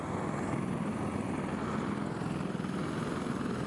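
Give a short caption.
CH-53E Super Stallion helicopter running, a loud steady rush of rotor and turbine noise.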